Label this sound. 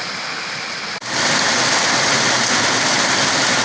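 stream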